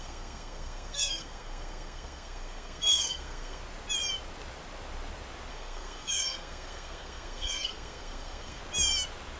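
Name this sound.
animal call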